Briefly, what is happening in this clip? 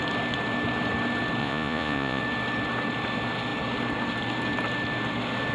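Loose-fill cellulose insulation blowing out of an insulation blower's corrugated hose: a steady rush of air and fiber with a constant high-pitched tone running through it.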